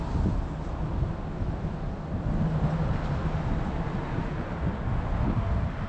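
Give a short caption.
Car idling or creeping forward, a steady low engine and road rumble with wind noise on the microphone.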